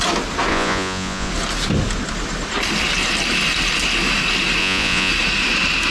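Water running from a newly installed tap opened for a test, a steady hiss that sets in about two and a half seconds in. A dull knock comes about one and a half seconds in.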